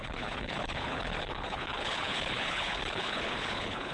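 Loud, steady rushing and rumbling of a car running off the road onto the verge and into dry grass and scrub, heard through the dashcam's microphone; it swells in the middle.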